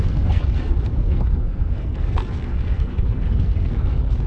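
A boat on open water: a steady low rumble with wind buffeting the microphone and short splashes of water against the hull.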